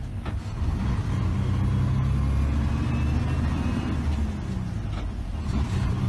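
Semi-truck diesel engine running loudly, heard from inside the cab as the driver works the manual gearbox, with a few light clicks; the engine note glides up and down near the end, then the sound cuts off abruptly.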